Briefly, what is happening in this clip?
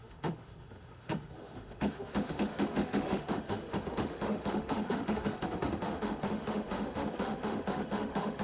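Brother PE800 embroidery machine.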